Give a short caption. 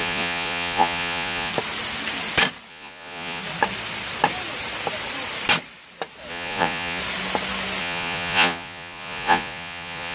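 Cleaver chopping red chilies on a round wooden chopping board: a string of irregularly spaced sharp knocks, about fifteen in all, over a steady background hiss.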